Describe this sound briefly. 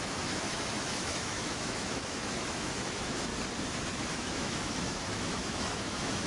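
Ocean surf breaking over rocks, a steady rush of white water.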